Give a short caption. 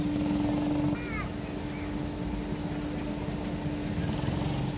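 Small go-kart engines running on a track, with voices in the background.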